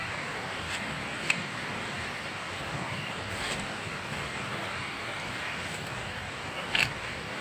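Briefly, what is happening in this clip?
Steady rush of flowing water, a river or waterfall, with a few faint short clicks scattered through it.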